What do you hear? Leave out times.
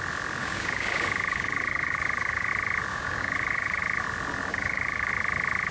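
European nightjar churring: a long, steady mechanical trill that runs on with a few brief pauses and switches now and then between a higher and a lower pitch.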